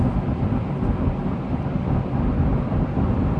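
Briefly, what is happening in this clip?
In-cabin drone of a Toyota Land Cruiser Prado 150 cruising at highway speed, its 2.8-litre four-cylinder turbodiesel pulling steadily under road and wind noise. The rumble stays even throughout.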